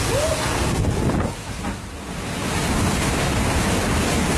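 Wind-driven downpour in a violent thunderstorm, with strong gusts buffeting the microphone; it eases for a moment about one and a half seconds in, then picks up again.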